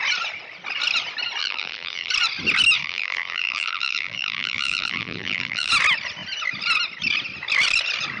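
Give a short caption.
Dense colony of elegant terns calling, many birds at once in a continuous overlapping chorus of high squealing calls. Occasional sharp clicks sound through it.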